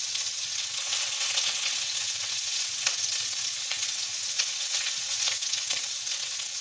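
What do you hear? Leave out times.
Chunks of parwal (pointed gourd) sizzling and crackling steadily in hot oil in a wok.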